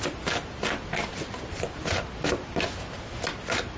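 A deck of oracle cards being shuffled by hand: a run of short card snaps at irregular spacing, about three a second.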